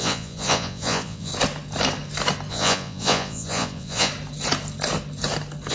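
Glass pepper shaker shaken by hand, the ground pepper rattling inside in short sharp shakes about two to three times a second, stopping near the end.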